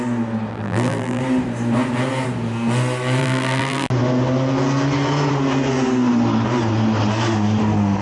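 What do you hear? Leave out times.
Small racing car engines revving hard, the pitch rising and falling as the cars accelerate and slow through tight turns.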